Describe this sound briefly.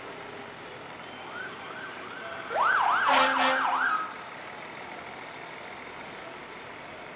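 Parading fire trucks sounding short horn blasts, several times, over a steady background of engines and street noise.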